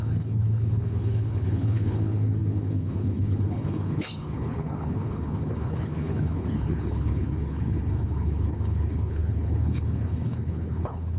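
Steady low engine rumble from a nearby motor vehicle, with a few sharp knocks of a knife blade on a wooden chopping board as an eel is slit open.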